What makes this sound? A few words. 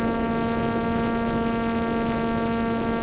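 electric motor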